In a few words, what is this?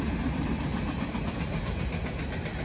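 freight train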